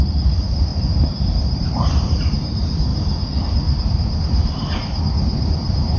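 A cricket's steady high trill over a faint low rumble, with two soft puffs about one and a half and four and a half seconds in from a smoker drawing on a corncob pipe.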